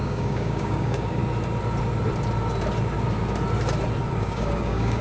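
Massey Ferguson tractor engine running steadily under load while pulling a loaded dirt scraper, heard from inside the cab, with a steady high whine over the low engine rumble and a few faint clicks and rattles.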